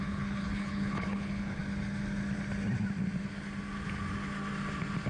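Outboard motor of a rigid inflatable boat running steadily at speed, a constant hum over rushing noise. A few short knocks are heard through it.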